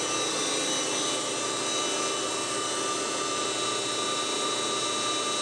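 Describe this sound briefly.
SELCO HL7 horizontal baler's hydraulic power unit running, its 15 hp three-phase electric motor driving the pump: a steady machine hum with a constant whine.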